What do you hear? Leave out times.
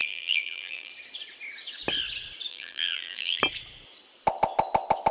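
Small birds chirping and twittering on and off throughout. Short bursts of clatter come as small pebbles are dropped and set down.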